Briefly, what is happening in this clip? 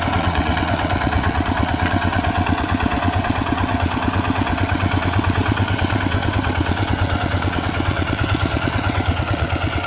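Single-cylinder diesel engine of an RT 140 Plus hand tractor running steadily with a fast, even firing beat, getting a little louder past the midpoint.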